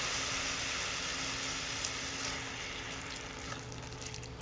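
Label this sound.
frying pan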